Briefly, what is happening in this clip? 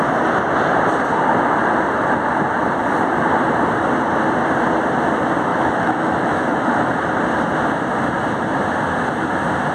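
São Paulo Metro train running past a station platform.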